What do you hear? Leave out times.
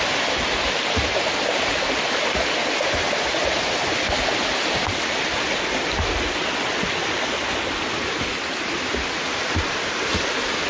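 Small stream cascading down a sloping rock face.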